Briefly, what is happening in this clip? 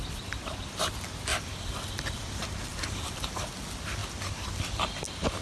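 Beagle mouthing and snuffling at its ball while rolling in the grass: irregular small clicks and rustles.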